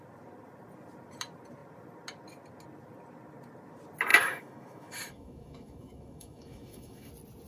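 A few faint clicks, then one short, sharp clatter a little over four seconds in and a softer one just after, from hands handling a ceramic plate of dough on a granite countertop.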